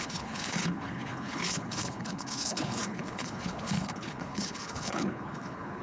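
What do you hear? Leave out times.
Repeated sharp clicks and knocks of tools and metal parts as the old inducer draft motor is unbolted and lifted off the furnace's sheet-metal cabinet.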